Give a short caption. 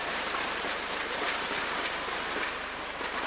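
Indoor arena crowd at a badminton match: a steady loud din of spectators with many scattered sharp claps and clacks.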